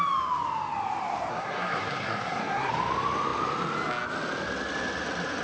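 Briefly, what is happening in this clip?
A fire engine's siren wailing.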